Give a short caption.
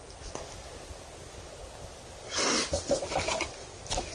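Scattered crackles, snaps and rustles from a small twig fire and a stick being handled beside it.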